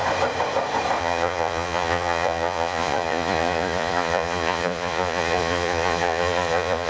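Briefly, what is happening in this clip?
Running noise of a Budd-built stainless steel passenger train on the move.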